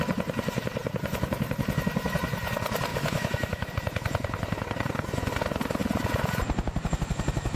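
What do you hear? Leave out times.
CH-53K King Stallion heavy-lift helicopter hovering and lifting off: a fast rotor beat under a steady turbine whine. The sound shifts abruptly a few times.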